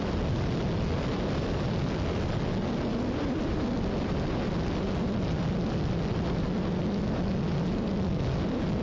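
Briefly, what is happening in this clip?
Motorcycle engine running at road speed, its pitch rising and falling slowly with the throttle, under loud wind noise on the microphone.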